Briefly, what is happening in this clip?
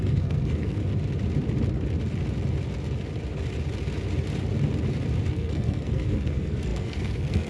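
Steady in-cabin noise of a car driving on a wet road: a low engine and tyre rumble with the hiss of tyres on wet tarmac and rain.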